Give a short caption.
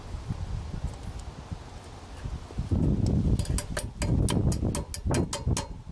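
Pliers working a rusted steel cotter pin out of a boat-trailer keel-roller shaft.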